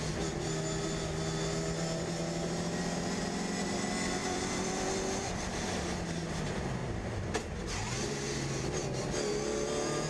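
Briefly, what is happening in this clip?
MG Midget race car's four-cylinder engine at racing speed, heard from inside the cockpit.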